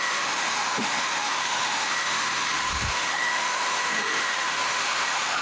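Conair Cord-Keeper 1875-watt travel hair dryer running: a steady rush of blown air with a faint high whine.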